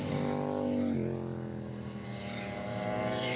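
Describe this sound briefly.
A column of two-stroke Simson mopeds and small motorcycles passing one after another. Each engine swells as it approaches and drops in pitch as it goes by.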